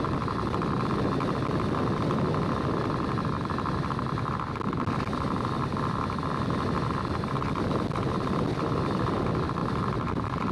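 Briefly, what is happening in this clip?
Steady driving noise of a vehicle travelling along a paved road: road rumble and engine.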